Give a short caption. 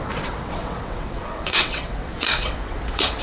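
Pruning shears cutting twigs and new shoots on a Chinese elm bonsai.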